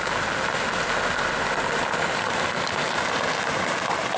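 Car tyres rolling over a gravel driveway: a steady crunching crackle of stones that grows denser and a little louder as the 2004 Saturn Ion draws nearer.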